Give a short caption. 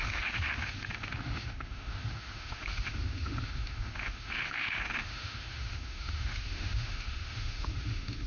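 Skis hissing and scraping over snow through mogul turns, over steady wind rumble on the microphone.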